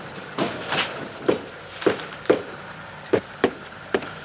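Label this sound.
footsteps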